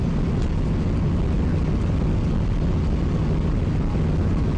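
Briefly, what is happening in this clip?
Loud, steady jet engine and airflow noise of an Airbus A380 heard from inside the passenger cabin, mostly a deep, even rumble that does not change.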